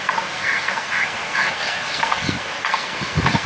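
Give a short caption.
Small birds chirping repeatedly in short runs of high notes, with occasional soft, wet squelches of hands rubbing masala paste into a whole plucked duck.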